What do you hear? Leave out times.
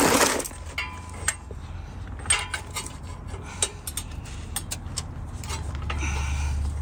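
Steel pry bar clinking and scraping against the crankshaft pulley and surrounding metal under the truck while trying to lever the engine over by hand.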